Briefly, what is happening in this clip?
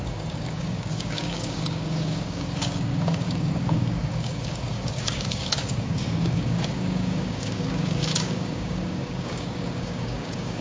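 Ingredients tipped from a bowl into a big steel pot of liquid, splashing and sloshing, while a metal ladle knocks against the pot and bowl now and then. A steady low hum runs underneath.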